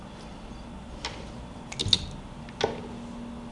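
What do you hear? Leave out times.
A few sharp, separate clicks and ticks of small hand tools and wire leads being handled on a bench mat.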